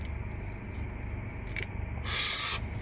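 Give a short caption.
Steady low rumble inside a car while a man draws on a vape cartridge.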